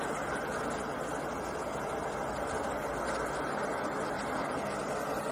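Caterpillar 432F2 backhoe loader's diesel engine running steadily under load, driving a backhoe-mounted Dazzini QST3000D chain saw whose bar grinds through a marble block. The sound is a dense, even grinding over a low engine hum, with no change in pace.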